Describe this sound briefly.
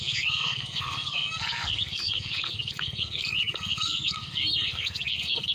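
A flock of baby chickens peeping, with many high, rapid chirps overlapping without a break.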